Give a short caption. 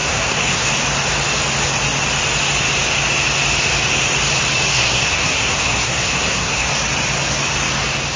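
Pressure washer wand spraying a high-pressure water jet onto a concrete patio, a steady hiss over a steady low hum of the machine.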